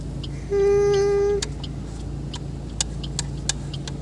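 Steady low hum of a car cabin while riding. About half a second in, a single flat-pitched tone sounds for just under a second. Faint irregular ticks run through the rest.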